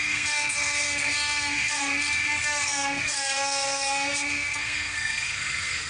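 High-speed handheld rotary tool cutting into a plastic valance, running with a steady high-pitched whine. Its pitch sags slightly as it bites, then it winds down in pitch near the end as it is switched off.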